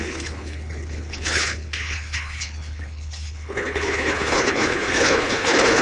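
Metal bucket of drained jet fuel being handled and moved, the fuel sloshing inside. A steady low hum gives way, a little under four seconds in, to a louder, rougher noise.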